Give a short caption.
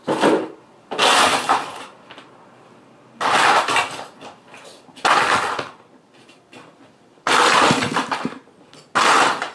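Plastic toy cars and trucks being kicked and trodden on by a person walking among them, clattering and cracking in about ten separate bursts with short pauses between.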